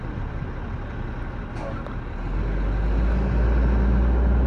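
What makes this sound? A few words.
engine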